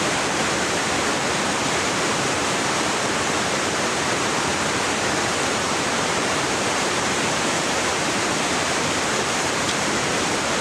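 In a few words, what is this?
stream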